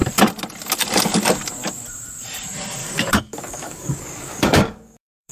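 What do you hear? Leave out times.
Toyota Tacoma cab doors being opened and shut while gear is handled.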